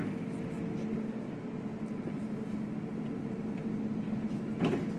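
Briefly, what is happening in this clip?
Inside a moving city bus: the engine's steady drone with road and tyre rumble. A few sharp knocks and rattles come through the cabin.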